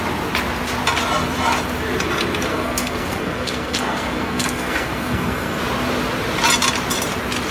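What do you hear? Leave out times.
Stainless steel plates and frame parts clinking and knocking as they are handled and fitted onto a conveyor frame.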